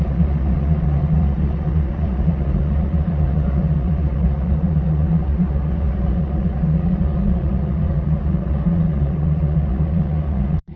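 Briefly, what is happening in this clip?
Big-block Chevy 496 stroker V8 in a 1969 Camaro, first running steadily at idle.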